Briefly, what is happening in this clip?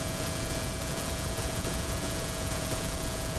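Helicopter in flight heard from inside the cockpit: a loud, steady drone of turbine and rotor, heaviest in the low end, with a thin steady whine above it.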